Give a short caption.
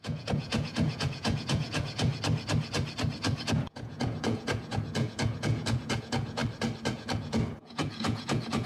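Chef's knife finely slicing tough amanatsu orange peel into thin strips on a wooden cutting board.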